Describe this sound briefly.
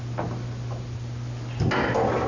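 A few short knocks and crinkles from foil-faced butyl sound-deadening mat being pressed by hand against a car's steel roof panel.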